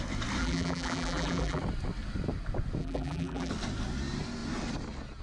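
Land Rover Defender 110's engine running hard under load as it struggles for traction on an icy, stony lane, with scattered clicks of tyres on loose stone and wind on the microphone. The engine sound eases off near the end.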